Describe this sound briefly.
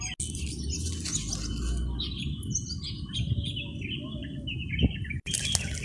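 Small birds chirping in quick short notes.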